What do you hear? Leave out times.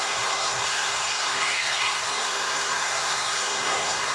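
Router mounted in a router table running steadily with a constant whine, cutting a quarter-inch round-over along the edges of oak boards.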